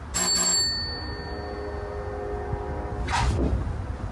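A signal bell struck once, sharp and high, its tone ringing on for a few seconds, then a clunk and a low rumble about three seconds later as the funicular cable car starts to move.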